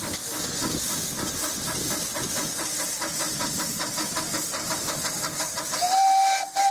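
Small narrow-gauge steam locomotive moving off, steam hissing loudly from its open cylinder drain cocks with a regular beat, and a short whistle blast about six seconds in.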